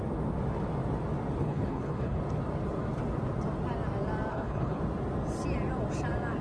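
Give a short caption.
Steady cabin noise of an airliner in flight: an even rush strongest in the low range.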